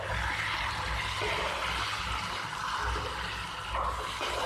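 Potatoes in thick masala sizzling and bubbling in a non-stick kadai as a spatula stirs them, a steady hiss with a couple of light knocks of the spatula about four seconds in.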